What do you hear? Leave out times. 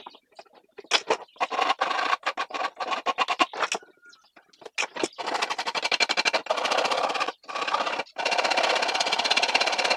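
A hand file worked in rapid back-and-forth strokes along the edge of a glued-up hardwood piece, a dry rasping scrape. It comes in several runs with brief pauses between them.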